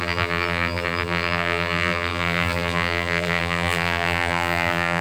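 Motorcycle engine running steadily while riding along a dirt track.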